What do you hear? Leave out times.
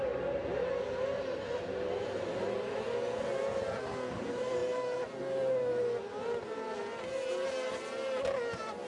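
Several motor engines running and revving, their pitch rising and falling.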